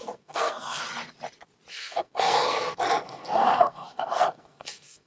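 Ink pen drawing on paper: a quick, irregular series of short scratchy strokes, each about half a second long, with brief pauses between them.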